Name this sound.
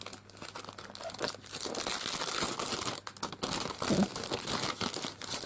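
plastic packet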